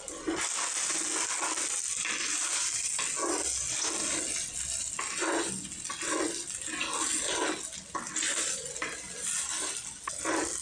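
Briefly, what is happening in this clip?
Raw rice frying in hot oil in a clay cazuela.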